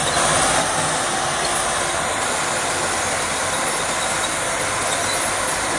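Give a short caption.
Diesel engines of several crawler bulldozers and a loaded log truck running steadily under load, a dense, even machinery noise.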